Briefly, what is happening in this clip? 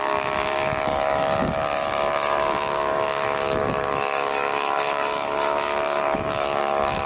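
Radio-controlled Piper L-4 Grasshopper scale model's DLE 30 single-cylinder two-stroke gasoline engine and propeller droning in flight.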